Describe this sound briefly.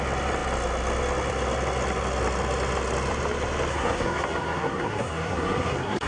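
Shantui crawler bulldozer's diesel engine working under load as it pushes soil, a steady heavy-machinery din whose low rumble swells and eases.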